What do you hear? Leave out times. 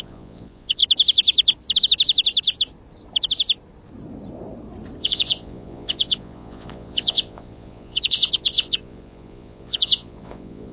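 European greenfinch singing: short bursts of rapid, high trilled notes, one after another with brief pauses between them.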